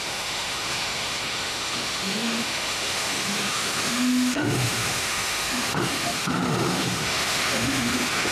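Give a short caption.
Chopped onion and diced tomato frying in oil in an aluminium pan, the sizzle growing louder as the tomato goes in.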